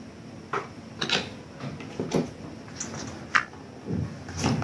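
Pokémon trading cards being handled and slid through the hands, giving a handful of short, irregular clicks and flicks.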